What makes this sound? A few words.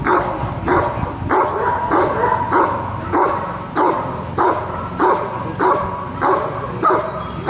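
dog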